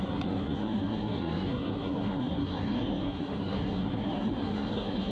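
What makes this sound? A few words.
car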